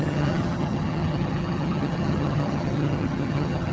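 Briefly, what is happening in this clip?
Steady in-flight drone of a Boeing 737-800 heard inside its lavatory: engine and airflow noise.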